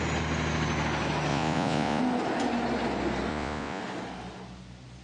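A road vehicle driving past, its engine and tyre noise swelling to a peak about two seconds in and fading over the next two seconds.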